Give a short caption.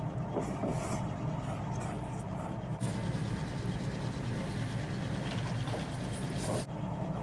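Steady low rumble and hum of a ramen shop's room noise.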